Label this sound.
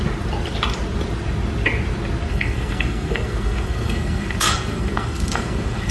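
fork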